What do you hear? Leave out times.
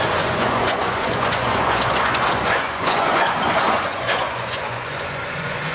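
Heavy truck with a drawbar trailer moving past at close range, its diesel engine running under loud road noise.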